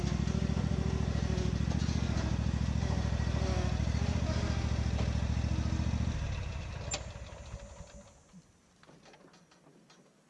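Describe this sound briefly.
Zero-turn riding mower's engine running steadily.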